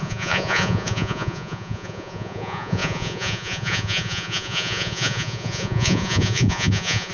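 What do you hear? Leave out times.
A brush scrubbing a petrol-wet motorcycle carburetor over a steel bowl: scratchy brushing, with irregular clicks and knocks of the metal body against the bowl and the brush handle.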